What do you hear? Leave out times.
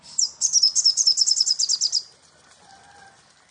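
Songbirds from a cage-bird training ('masteran') recording of cililin and sogok ontong (a sunbird).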